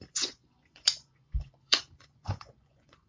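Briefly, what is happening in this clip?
A person chewing and eating seafood close to the microphone: irregular wet smacks and mouth clicks.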